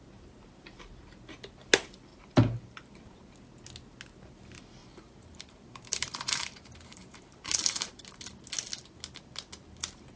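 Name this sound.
chewing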